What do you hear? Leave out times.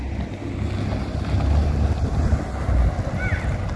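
Wind buffeting the microphone.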